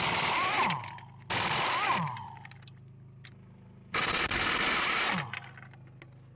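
AirCat pneumatic impact wrench hammering on the wheel nuts of a skidder wheel in several bursts of about a second each. A small engine runs steadily underneath.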